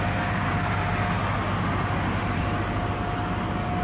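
Tractor and air seeder running steadily, a low engine hum with a thin steady whine over it.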